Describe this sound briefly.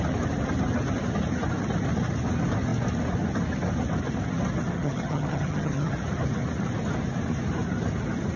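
Jaw crusher running under load, crushing large rocks: a steady, loud, dense grinding rumble of the machine with rock cracking and knocking faintly within it.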